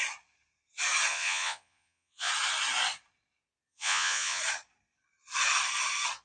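Winding key of a tin clockwork toy dog being turned in five rasping strokes, each just under a second long, about every second and a half, as the spring is wound up.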